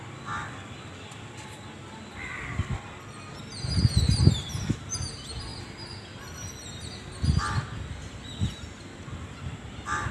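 Birds calling: a few short harsh calls several seconds apart, and a quick run of high twittering chirps about three and a half to five and a half seconds in. Low rumbling bursts sit under the chirps and come again near the end.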